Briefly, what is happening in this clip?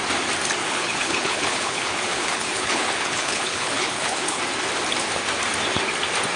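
Light drizzle falling steadily on a puddle and wet ground, an even patter of many small drop ticks.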